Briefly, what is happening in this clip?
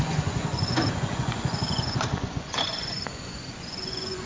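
Insects chirping in the marsh.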